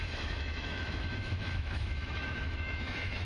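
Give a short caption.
Long freight train passing close by at a level crossing.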